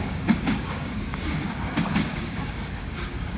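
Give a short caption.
The last cars of a Union Pacific mixed freight train rolling past, their wheels rumbling and clattering over the rails.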